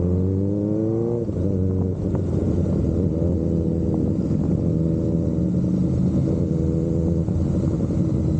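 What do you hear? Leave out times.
Kawasaki ZX-4RR's 399 cc inline-four engine running under way.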